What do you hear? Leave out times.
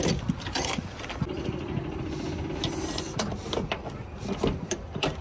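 Tractor engine running with a trolley, metal rattling and clanking over it. Irregular sharp knocks come throughout.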